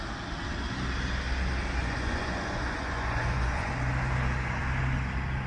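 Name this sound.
rooster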